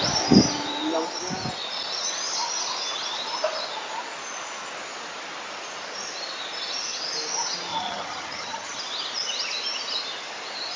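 Several forest birds singing and chirping in the high, quick, overlapping phrases of a morning chorus in montane rainforest. A couple of short low sounds come near the start.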